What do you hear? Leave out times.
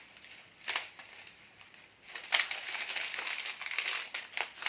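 White bouquet wrapping paper rustling and crinkling as it is gathered, folded and pressed around a bunch of wax roses by hand.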